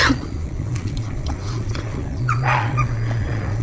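Very young miniature schnauzer puppies giving faint whimpers and squeaks now and then.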